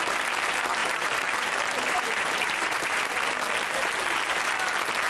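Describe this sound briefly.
Sustained applause from a chamber full of Members of Parliament: dense, steady clapping with a few voices mixed in.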